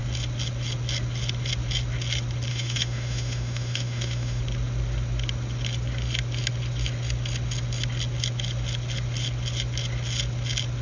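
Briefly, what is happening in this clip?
Monarch caterpillars chewing a milkweed leaf: faint, rapid crackling clicks over a steady low hum.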